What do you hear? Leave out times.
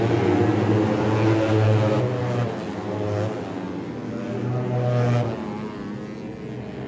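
A pack of 150cc four-stroke underbone race motorcycles passing, several engines revving up and down through the gears at once.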